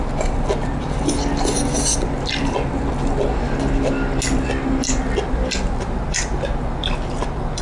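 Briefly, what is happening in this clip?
Close-up chewing of a mouthful of yee sang, the shredded raw-vegetable and salmon salad, with frequent small crunches and wet clicks.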